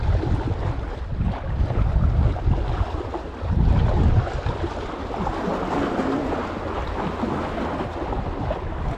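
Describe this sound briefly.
Wind buffeting the microphone in gusts, over sea waves washing against shoreline rocks.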